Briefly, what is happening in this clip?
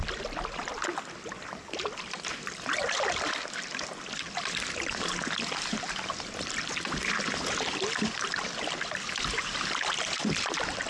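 Sea kayak paddle strokes in calm sea water.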